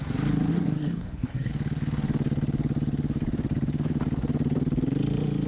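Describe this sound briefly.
Motorcycle engine running while being ridden slowly, its pitch rising and falling again and again as the throttle is opened and closed, with short dips between pulls.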